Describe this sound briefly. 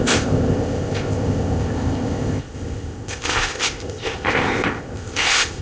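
A steady machine hum with a low drone and a few fixed tones.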